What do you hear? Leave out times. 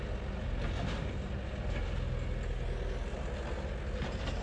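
Tracked excavator with a log grapple, its diesel engine running steadily as it handles logs, with scattered knocks as the logs are lifted and set down.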